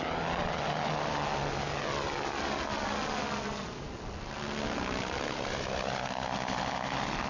former airport berlin tempelhof. lots of kites in the very cold air.
Berlin, Germany